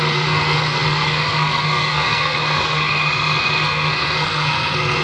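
Airbus A319's twin jet engines running steadily at taxi power: a constant whine over a low hum and broad hiss.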